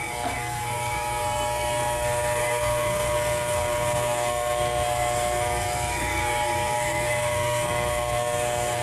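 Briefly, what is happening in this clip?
Corded electric hair clipper buzzing steadily as it shaves through long hair, with a few short sharp sounds over the buzz.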